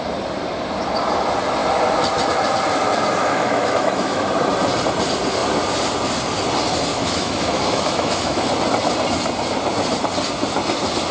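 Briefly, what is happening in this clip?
EF66 electric locomotive hauling a long container freight train past at close range.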